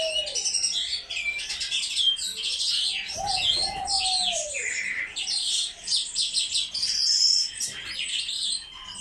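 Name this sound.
swallow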